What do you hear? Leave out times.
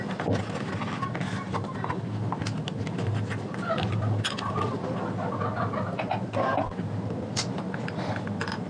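Irregular light clicks, taps and scrapes of a JBL Flip speaker's plastic housing parts being handled and fitted back together, a few of them louder.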